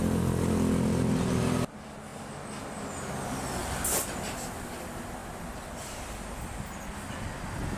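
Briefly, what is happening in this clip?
Multi-tone 'telolet' bus horns playing short stepping tunes over bus engines and road traffic.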